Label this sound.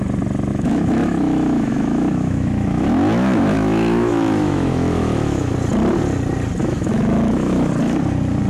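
motorcycle engine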